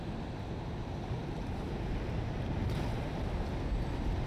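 Wind buffeting the microphone over moving river water, a steady unpitched rush heaviest in the low end.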